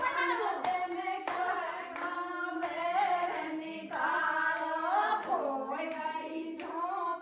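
Singing accompanied by hand clapping.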